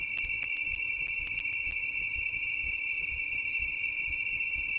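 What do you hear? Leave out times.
Steady, high-pitched chorus of night insects such as crickets, holding the same pitch throughout with no pauses.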